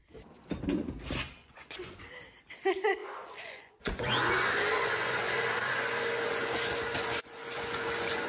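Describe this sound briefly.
Metal tools and loose bolts clattering and knocking.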